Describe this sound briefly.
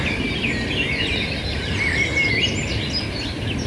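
Woodland songbirds singing.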